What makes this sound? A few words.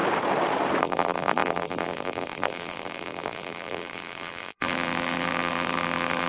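boat engine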